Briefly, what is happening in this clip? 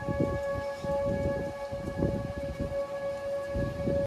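Outdoor warning siren sounding one steady, unwavering tone over gusting wind rumbling on the microphone, signalling an approaching severe storm.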